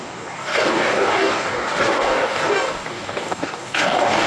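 A monkey swimming, paddling and splashing through water, with a louder splash near the end.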